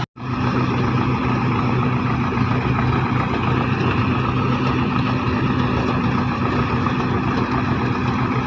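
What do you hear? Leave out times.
Tractor-driven groundnut thresher running steadily: the tractor engine's hum under the rush of the threshing drum and fan as peanut plants are fed through.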